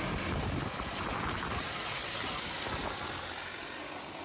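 DJI Agras T40 agricultural spreading drone lifting off and flying away, its big rotors giving a loud, steady rushing drone that is loudest in the first second or two and then slowly fades as it moves off.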